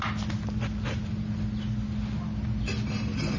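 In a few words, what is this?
clicks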